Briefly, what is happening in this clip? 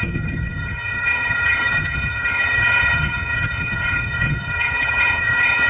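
Railroad crossing bells ringing steadily over the low rumble and clatter of a freight train's cars rolling slowly through the crossing.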